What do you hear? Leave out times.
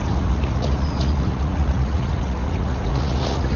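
Steady low rumble of wind on the microphone over running creek water.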